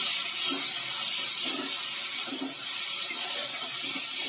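Onion-and-spice masala paste sizzling in hot oil in a frying pan while a spoon stirs and scrapes through it about once a second. The masala has reached the stage where the oil is separating at the sides.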